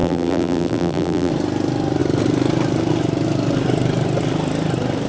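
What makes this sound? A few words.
motorcycle engine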